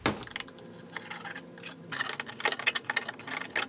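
A quick, irregular run of light metallic clicks and ticks: a flathead screwdriver working the screws of the worm-drive hose clamps on the intake pipe to loosen them.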